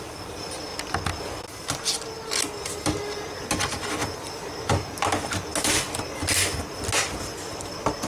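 Plastic laptop keyboard being fitted back into the palmrest of a Dell Vostro laptop and pressed into place: a scatter of light clicks and taps, louder and closer together in the second half.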